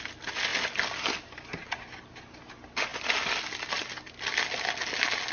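A clear plastic bag crinkling as it is handled and pushed into a cardboard sleeve. The crinkling comes in two bouts, with a quieter stretch in the middle.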